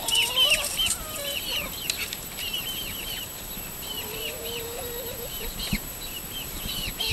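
Backyard chickens in a coop and run: a hen's drawn-out low wavering call near the start and again about halfway through, over a steady stream of short, high chirps. A couple of faint knocks near the end.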